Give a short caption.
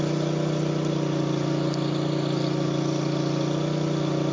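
Commercial lawn mower engine running steadily at speed.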